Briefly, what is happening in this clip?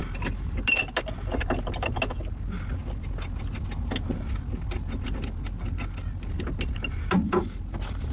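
Scattered metal clinks, knocks and rattles of a C-frame ball joint press and its adapters being handled and fitted onto a steering knuckle.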